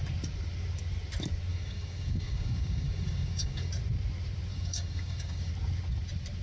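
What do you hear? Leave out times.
Barbed wire and fencing pliers clicking as the wire is twisted and wrapped around itself, a few sharp metallic clicks scattered through, over a steady low rumble.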